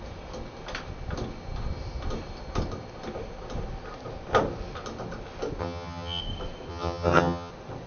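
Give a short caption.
Screwdriver and hand work on a chrome shower-valve trim plate: scattered metal clicks, taps and scrapes.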